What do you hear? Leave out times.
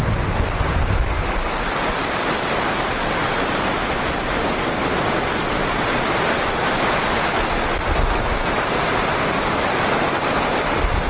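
Whitewater rapids of a river running high: a steady rush of water.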